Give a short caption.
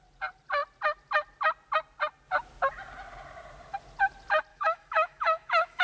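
Turkey yelping.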